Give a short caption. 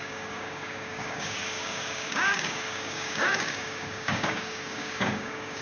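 Steady hum and hiss from a vacuum-chamber helium leak test machine, with a steady tone.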